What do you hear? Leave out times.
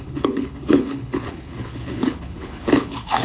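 Hard white ice being bitten and chewed close to the microphone.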